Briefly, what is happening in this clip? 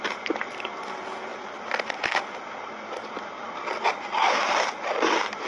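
Close-up eating sounds of a buckwheat soft-ice cupcake coated in matcha powder being bitten and chewed.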